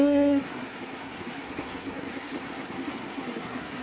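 A woman's voice drawing out the end of "thank you" into a steady hummed note for about half a second, followed by quiet room noise with a faint steady hum.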